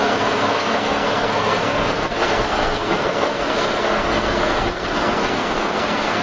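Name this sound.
heavy machinery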